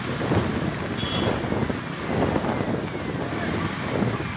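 Moving vehicle's engine and road noise, with wind buffeting the microphone.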